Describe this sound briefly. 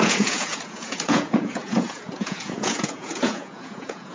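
Tissue paper rustling and crinkling as sneakers are handled and lifted in a cardboard shoebox, with a few soft knocks of the shoes against the box.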